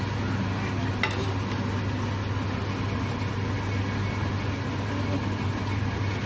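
Cooked biryani rice being gently turned with a ladle in a large aluminium pot, over a steady hiss and low hum, with one light tap of the ladle about a second in.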